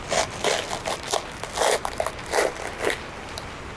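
Soft crinkling and crunching of something being handled: about eight short crackles over the first three seconds, the loudest near two seconds in.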